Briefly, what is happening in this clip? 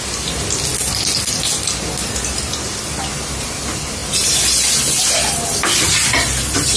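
Oil sizzling as egg chops deep-fry in a pan, with a metal slotted spoon scraping and knocking against the pan as they are turned and lifted out.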